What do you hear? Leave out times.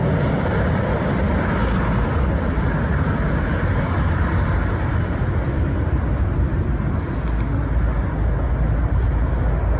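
Jet engine noise from a Boeing 777-300ER's two GE90-115B turbofans on landing approach, receding after passing overhead. It fades from a loud rush to a steady distant low rumble.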